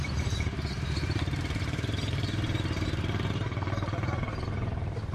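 A small engine running steadily with a low, even drone.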